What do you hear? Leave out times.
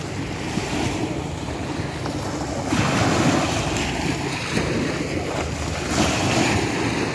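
Small waves breaking and washing up a sandy shore.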